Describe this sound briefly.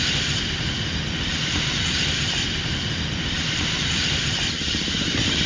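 Strong wind blowing, a steady rushing through the mangrove foliage with low buffeting on the microphone.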